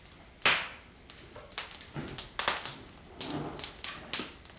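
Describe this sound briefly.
Wood fire crackling, with irregular sharp pops.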